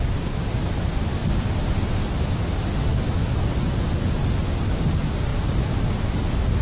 Waters Edge - Incoming Storm
This short clip starts before the rain arrives. The wind in the trees and a near constant rumble of thunder can be heard. Then there is a jet like sounding roar that kicks up just before the rain starts. Then heavy rain begins and you can hear me moving the microphone out of the rain which is blowing in. Eventually the rain blows into the garage from which I was recording too much and I stop the recording.
Washington County, Minnesota, United States, 27 August, ~19:00